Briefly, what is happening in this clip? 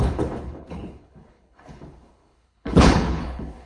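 Hand demolition of a framed-in closet with a pry bar: irregular knocks, cracks and bangs as boards and a wooden door panel are worked loose, some bangs much louder than the rest.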